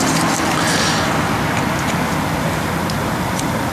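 A steady low mechanical hum, with a few light clicks from probing wire connectors with a test light.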